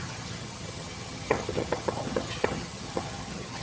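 Chef's knife dicing daikon radish on a wooden cutting board: a quick, uneven run of about a dozen knife taps on the board, starting about one and a half seconds in.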